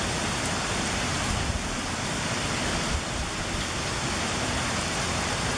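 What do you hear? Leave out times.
Heavy rain falling steadily, a dense, even hiss.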